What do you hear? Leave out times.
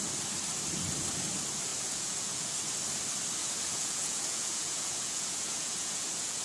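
A steady downpour of heavy rain.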